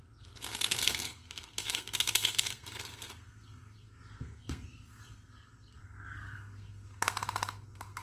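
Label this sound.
toy basket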